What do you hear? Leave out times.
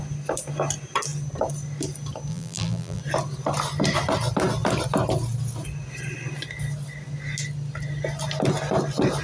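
Wooden rolling pin beating buttercream (butter and icing sugar) against a plastic bowl.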